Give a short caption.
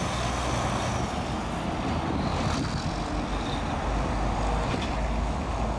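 Steady road traffic noise.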